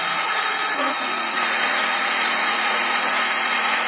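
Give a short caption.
Emco Compact 5 CNC lathe running at 1300 RPM while the tool takes a 0.5 mm turning pass on a 6082-T6 aluminium bar: a steady machine whine with cutting hiss. It is cutting quite happily, without strain.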